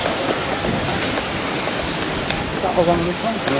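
Wind rushing steadily on the camera microphone, with people's voices faint in the background and a man starting to speak near the end.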